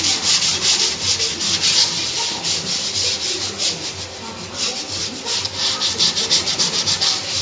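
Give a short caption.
Hand sanding a Honda XL100S fuel tank with a sandpaper block: rapid back-and-forth scratchy strokes flatting back the old red paint and filler before priming.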